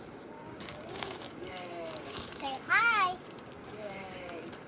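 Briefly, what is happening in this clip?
A toddler's short high-pitched vocal sounds.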